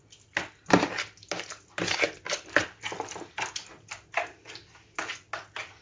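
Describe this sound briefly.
A utensil stirring grated zucchini and carrot through thick yogurt in a large bowl.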